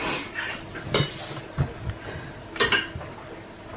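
Spoons clinking against soup bowls at the table, a few scattered sharp clinks about a second apart.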